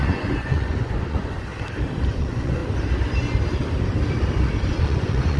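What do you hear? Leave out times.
Double-stack intermodal freight train rolling past a road crossing.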